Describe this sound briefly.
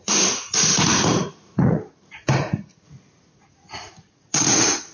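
Screwdriver and pliers scraping and clicking on a rusted screw in a steel outlet cover, in about a dozen short rasping strokes with pauses between. The screw is seized with rust and won't turn.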